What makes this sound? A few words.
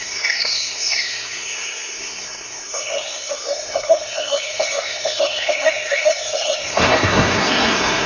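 birds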